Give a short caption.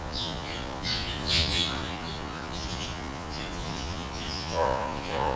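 Parakeets chirping in short high calls.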